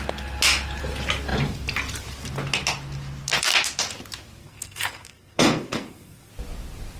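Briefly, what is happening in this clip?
Thin plastic water bottle crinkling and crackling in a hand as someone drinks from it, in a string of sharp irregular crackles.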